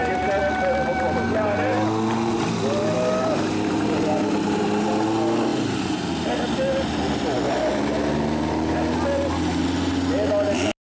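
Several bilcross race cars' engines running and revving on a gravel track, pitch rising and falling, over a steady low engine drone. The sound cuts off suddenly near the end.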